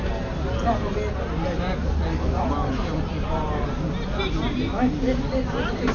Maribor, Vodnikov Trg, market - cafe ambience
small cafe at the edge of the market, guests talking and busy market sounds
(SD702, DPA4060)
Maribor, Slovenia, 1 August 2012, ~11:00